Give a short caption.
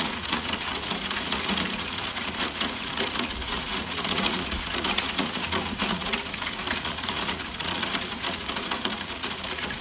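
Moderate summer rain falling steadily on a roof window: a dense, even hiss of countless small drops striking the pane.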